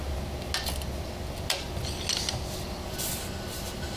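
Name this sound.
core drill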